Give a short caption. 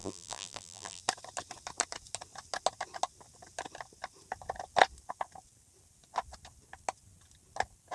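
Close-miked chewing of crispy fried food pressed in a waffle iron.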